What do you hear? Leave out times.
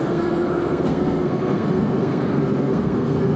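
Moscow metro train running through a tunnel, heard from inside the car: a steady loud rumble of wheels on rails with a faint traction-motor whine that drifts slightly upward.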